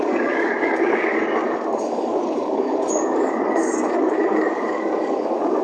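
Passenger train coaches rolling past close by: a steady rumble of steel wheels on the rails, with a few faint clicks and clanks.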